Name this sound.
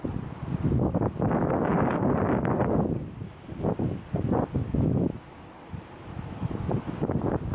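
wind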